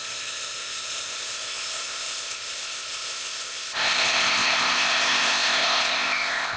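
Electric hand mixer with twin beaters whipping cream in a plastic bowl, its motor running steadily. About three and a half seconds in it gets suddenly louder, then near the end it winds down with a falling pitch.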